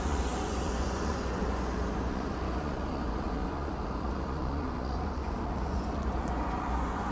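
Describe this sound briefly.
Mazda Miata's four-cylinder engine and road noise heard from the open cockpit with the top down: a steady drive with a low wind rumble.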